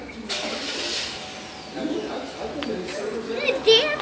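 A young child's voice vocalizing without clear words, ending in a short high-pitched squeal near the end. A brief rush of noise comes about half a second in.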